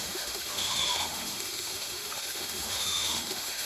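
Water running steadily from an outdoor tap, pouring into a plastic basin of water. Two short higher-pitched sounds rise above it, about a second in and again about three seconds in.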